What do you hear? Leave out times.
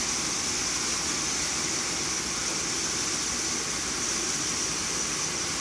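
Steady aircraft turbine noise on an airport apron: a continuous high whine over a rush of air that does not change, with no separate clunks from the closing cargo door standing out.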